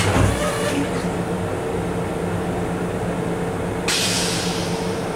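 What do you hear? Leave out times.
Rail-car restroom toilet flush cycle.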